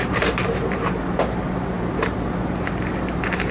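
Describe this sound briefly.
Kitchen shears snipping open a plastic pack of sauced ribs.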